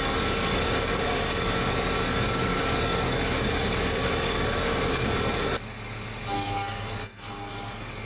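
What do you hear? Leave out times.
Mori Seiki CNC machining center running while cutting a metal part.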